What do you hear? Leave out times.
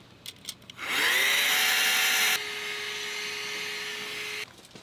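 Small handheld electric air pump spinning up with a rising whine and running as it inflates an air sofa through its valve.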